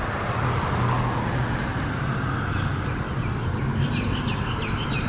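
City street ambience: a steady low traffic hum, with a small bird chirping in a quick run of short high calls from about halfway in.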